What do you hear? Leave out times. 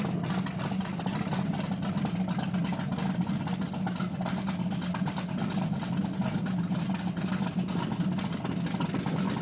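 Engine of a 2002 Lightning powerboat idling steadily, an even, unbroken run with no revving.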